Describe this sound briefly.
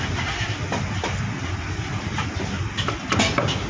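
Meat cleaver knocking on a wooden chopping board in short, irregular strokes as pork is cut, over the steady hum of road traffic.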